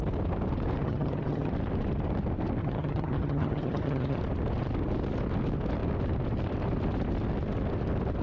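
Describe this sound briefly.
Steady wind rushing over the microphone of a motorcycle cruising at an even speed, with the bike's engine and its tyres on the wet road underneath.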